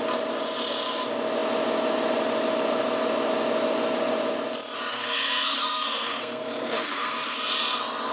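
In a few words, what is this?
bench grinder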